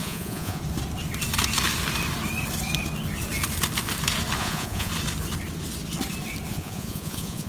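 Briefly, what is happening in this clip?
Dry, pressed red-dirt blocks crushed and crumbled by hand: a gritty crackle of many fine cracks, with loose powdery soil pouring and sifting down between the fingers. It comes in several waves of crumbling as each handful breaks up.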